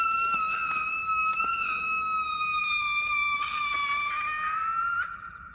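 A young man's long, shrill, high-pitched scream, held on one note for about five seconds, rising slightly just before it cuts off abruptly.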